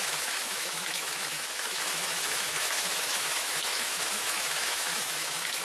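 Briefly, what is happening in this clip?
Steady rain falling.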